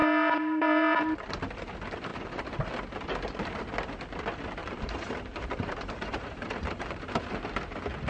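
An alarm beeps three times in quick succession, then rain patters steadily on the car's roof.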